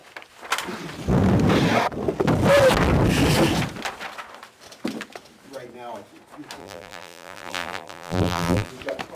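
Large paper plan sheets being rustled and handled close to a table microphone, loudest about one to three seconds in, with a shorter burst near the end.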